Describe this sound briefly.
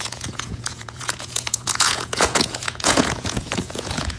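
Foil wrapper of a 2019 Topps Allen & Ginter trading-card pack being torn open and crinkled by hand.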